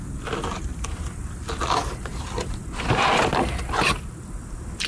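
Fillet knife scraping and slicing through catfish skin and flesh on cardboard, with short crunchy scrapes that come thickest about three to four seconds in. A steady low rumble of wind on the microphone runs underneath.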